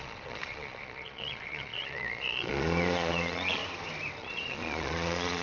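Engine of a vintage open two-seater sports car approaching. It swells in two goes, rising and falling in pitch, while birds chirp in the first half.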